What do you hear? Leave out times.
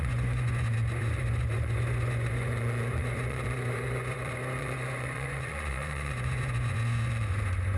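Austin Seven race car's small four-cylinder side-valve engine running hard at racing speed, heard close from the car's body. The engine note dips and climbs back several times, with a steady rush of noise over it.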